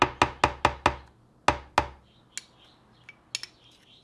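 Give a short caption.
A spoon clinking against a kitchen container while almond butter is spooned out.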